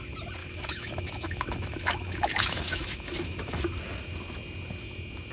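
Scattered small clicks and rustles, busiest about one and a half to two and a half seconds in, from hands handling a just-landed crappie and ice-fishing rod line.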